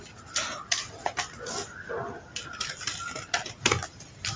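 Scissors snipping through folded paper: a faint series of quick, irregular cuts, starting about half a second in.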